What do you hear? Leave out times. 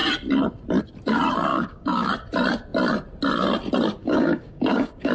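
Babirusa calling.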